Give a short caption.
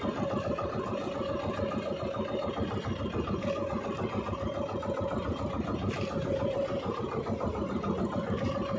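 Small fishing boat's engine idling steadily, a constant hum with no change in speed.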